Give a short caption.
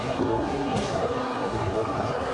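Several people talking and calling out over one another in a large, echoing sports hall.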